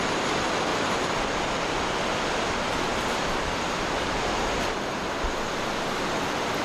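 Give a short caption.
Waterfall in brown, muddy flood, rushing in a steady, unbroken wash of falling water.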